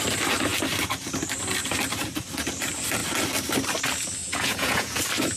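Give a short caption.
Irregular light clicking and tapping of handwork, over a steady high-pitched insect drone with short rising chirps repeating at intervals.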